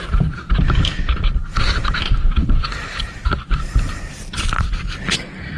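Camera being carried and set down: irregular rubbing, scraping and knocks close to the microphone as hands and a hoodie sleeve brush against it, with one sharper knock about four seconds in before it settles.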